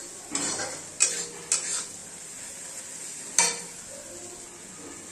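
A steel spatula stirring and scraping spice masala frying in a kadhai, with several sharp clinks of metal on the pan over a steady sizzle.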